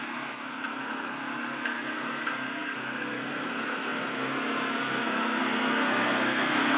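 ATV engine pulling up a long, steep, rocky hill climb, running at a steady note that grows gradually louder as the quad approaches.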